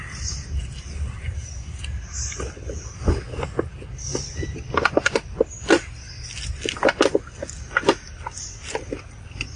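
Dry leaf litter crackling and rustling as macaques move about on the forest floor, with a burst of sharp crackles from about four and a half to seven and a half seconds in. Faint high chirps sound in the background.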